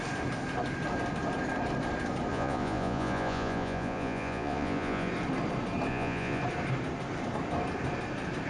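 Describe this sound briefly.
Electric railcar of the Lauterbrunnen–Mürren metre-gauge mountain railway running steadily along the track, heard from the driver's cab. Its wheels rumble, with occasional clicks over the rail joints and a faint high whine.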